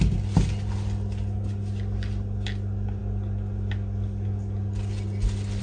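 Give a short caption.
Wooden rolling pin handled over dough wrapped in plastic film.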